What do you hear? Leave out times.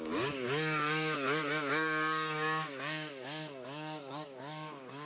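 Small 25cc two-stroke petrol engine of a large-scale RC car, a buzzing, chainsaw-like sound, revving up and down as the throttle is worked.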